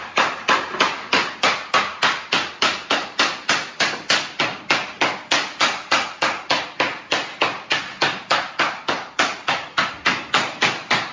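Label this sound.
hammer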